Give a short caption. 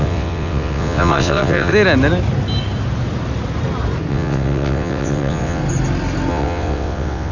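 Street traffic: motorcycle and car engines running steadily on a busy city street.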